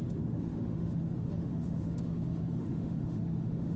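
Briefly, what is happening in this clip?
Inside the cabin of an Airbus A330-200 during takeoff: its GE CF6-80E1 turbofan engines run at takeoff power through liftoff and the initial climb, a steady loud rush of engine and air noise over a constant low hum.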